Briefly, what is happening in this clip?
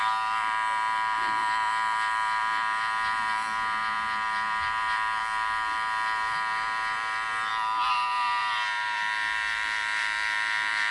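Electric hair clippers, their blade lever set close to 0.5, running with a steady buzz while fading short hair.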